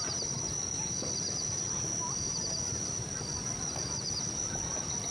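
Tropical forest ambience: a steady high-pitched insect drone, with short chirping trills repeating about once a second and faint scattered bird calls.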